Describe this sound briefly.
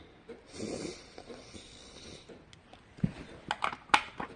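Soft breathy exhales.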